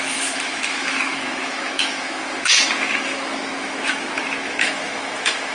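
Small clicks and taps of a GoPro being pushed into and adjusted in a gimbal's camera mounting plate, with one sharper click a little before halfway, over a faint steady hum.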